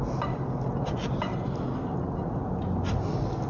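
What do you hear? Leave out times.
A few light clinks of an eating utensil against a dish over a steady low room hum.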